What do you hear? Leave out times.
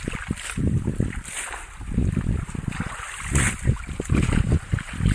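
Water sloshing and splashing as people wade in shallow water, dragging a net and pulling out clumps of water hyacinth, over an uneven low rumble.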